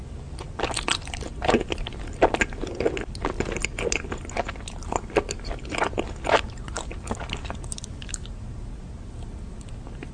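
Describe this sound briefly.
Close-miked biting and chewing of chocolate-coated ice cream: the chocolate shell cracks and crunches in clusters of crisp crackles, with quieter spells of softer chewing between, over a steady low hum.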